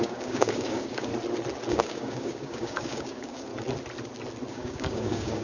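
Swarm of hornets buzzing close by as they attack a held balloon, a steady droning hum with several sharp taps scattered through it.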